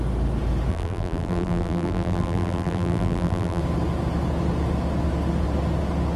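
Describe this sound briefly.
Freightliner Cascadia semi-truck cruising on the highway: a steady diesel engine drone with road noise, heard from inside the cab.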